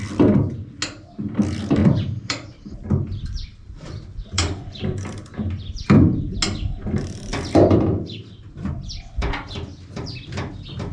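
Hand-cranked winch on a home-built wheel-lifting mechanism being worked, clicking and clanking irregularly as it raises and lowers quad-bike wheels on an aluminium boat, with metal knocks from the linkage; the loudest knock comes about five and a half seconds in.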